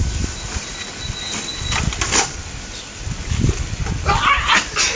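Children's high-pitched giggles and squeals begin about four seconds in and build toward the end, over low rumbling in the first seconds.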